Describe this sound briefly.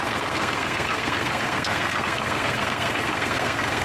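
Farm tractor's diesel engine running steadily at idle, driving the sprayer pump for the paint mix in the tank.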